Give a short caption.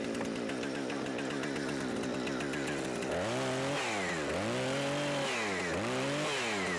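Two-stroke gas chainsaw running at high revs, cutting through wooden pallet boards.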